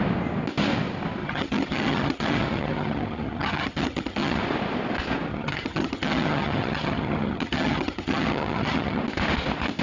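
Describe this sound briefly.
Fireworks display: a dense, continuous run of sharp bangs and crackling from aerial bursts and fountains.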